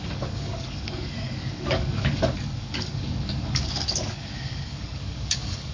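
Stovetop pot of water boiling: a low steady hum with light ticks and clicks scattered through it, about seven in all.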